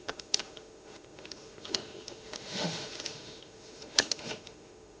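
Scattered sharp clicks and taps from hands handling the laptop and its parts on a workbench, with a brief rustle in the middle and the sharpest click about four seconds in, over a faint steady hum.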